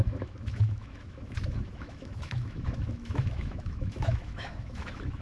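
Two paddlers stroking a C2 marathon racing canoe with bent-shaft paddles: a low thump and splash with each stroke, about once a second, over the steady rush of water along the hull.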